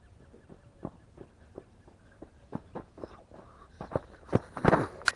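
Footsteps crunching on desert gravel, a few scattered steps at first, then closer and louder in the last second or two, ending with a few sharp clicks.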